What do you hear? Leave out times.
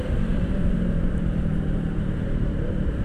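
Motorcycle riding at speed, picked up on an action camera's microphone. Wind and road noise make a dense, even rumble over the running engine.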